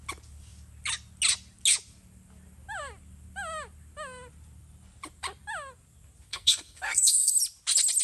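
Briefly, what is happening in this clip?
Baby monkey crying.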